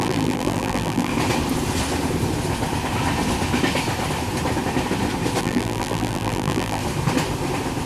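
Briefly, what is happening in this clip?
Passenger train running at speed, heard from on board: a steady rumble of wheels on track with irregular clacks over the rail joints.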